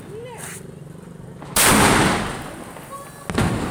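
Aerial firework going off: a sudden loud blast about two seconds in that dies away over about a second, then a shorter, sharper crack about a second and a half later as green stars burst overhead.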